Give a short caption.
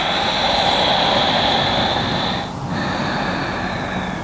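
A woman's slow, deep breathing close to the microphone: a quieter breath.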